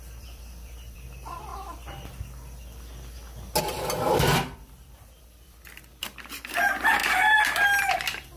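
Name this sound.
rooster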